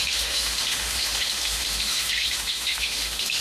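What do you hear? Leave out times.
Mutton-mince kababs deep-frying in hot oil in an iron kadhai: a steady, dense crackling sizzle over a low hum.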